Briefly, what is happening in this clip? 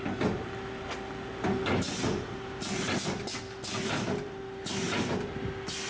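Form-fill-seal packaging machine cycling steadily.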